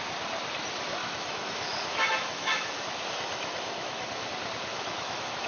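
KYMCO motorbike engine running steadily, heard close to its exhaust muffler. Two short horn toots sound in quick succession about two seconds in.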